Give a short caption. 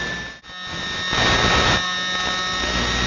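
Small electric motor and propeller of an ultra-micro RC plane whining steadily in flight, over hiss and wind noise from the onboard camera.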